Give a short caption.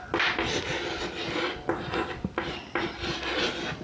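Chalk writing on a blackboard: faint scratches of separate strokes with a few sharper taps.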